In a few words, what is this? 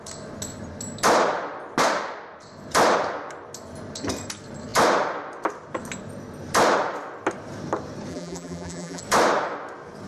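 pistol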